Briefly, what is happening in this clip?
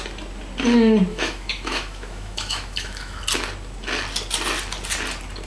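Close-up crunching and chewing of crisp chips, eaten one by one, as sharp irregular crunches throughout.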